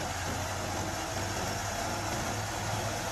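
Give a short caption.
New Holland 640 tractor's diesel engine driving a drum thresher as straw is fed in: a steady, even drone of engine and threshing drum with a constant low hum.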